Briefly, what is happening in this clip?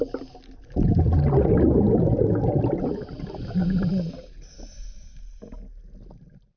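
Scuba breathing heard underwater.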